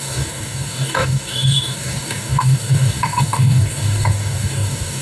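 Knife cutting fried paneer on a stainless-steel plate: a few scattered light clicks and taps of the blade against the metal, over a faint low hum.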